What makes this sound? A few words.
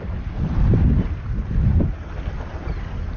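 wind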